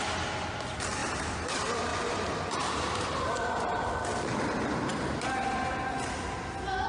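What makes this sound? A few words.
badminton racket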